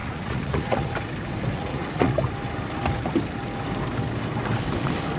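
Wind and water noise around a small fishing boat drifting at sea, with scattered light clicks and knocks and a faint steady high tone.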